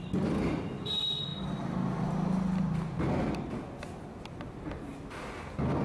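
Four sudden loud knocks, the second with a brief high squeal, and a steady low hum between the second and third.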